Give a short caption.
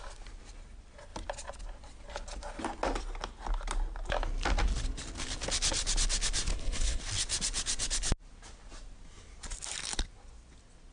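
Hands fitting a USB power outlet on a motorcycle.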